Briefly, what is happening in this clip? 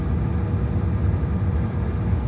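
Inside the cabin of a CRJ-900, a rear-mounted GE CF34 turbofan starting up.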